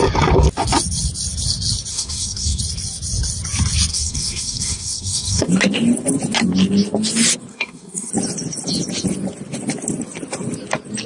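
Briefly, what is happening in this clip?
Fine wet-and-dry sandpaper, 2000 to 4000 grit, rubbed by hand along a steel katana blade in scratchy stretches of strokes, polishing the blade. A few sharp clicks stand out.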